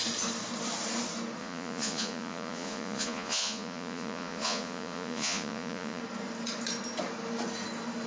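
Mitsubishi machine-room-less lift heard from the car roof under inspection control: a steady low hum, with sharp clicks and knocks every second or so.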